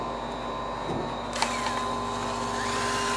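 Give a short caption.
Electric drill running steadily, turning a spiral mixing paddle that stirs epoxy resin and hardener in a plastic bowl.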